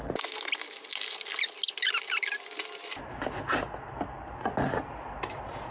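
Kraft cardboard box of a reed diffuser set being opened by hand: in the first half the card squeaks and scrapes as the inner box slides out of its sleeve, with quick clicks of the card, then two sharper knocks about four and five seconds in.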